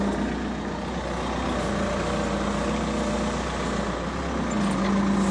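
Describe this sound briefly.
Skid steer loader engine running steadily.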